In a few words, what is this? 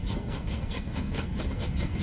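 steam train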